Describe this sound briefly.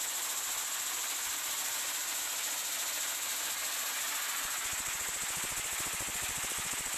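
Vibrating sieve machine running: a steady, dense rattle and hiss of dark granules shaking across its metal mesh screen.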